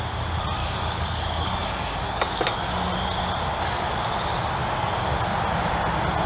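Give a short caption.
Steady background of a low hum and a high, wavering whine.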